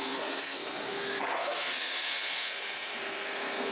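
Injection moulding machine hissing steadily as the bucket mould opens, with a sudden clunk and burst of hiss about one and a half seconds in. A steady hum drops out at that moment and returns near the end.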